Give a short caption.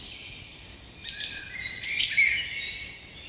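Forest birdsong: several songbirds chirping and singing in overlapping phrases, with short lulls between.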